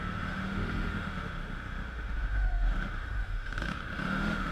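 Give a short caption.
Pit bike engine running under way over rough ground.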